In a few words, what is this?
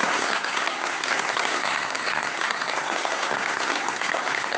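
applause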